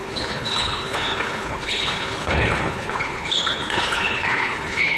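Table tennis rally: a plastic ball clicking off the rackets and the table about every half second, with short high squeaks of shoes on the court floor in between.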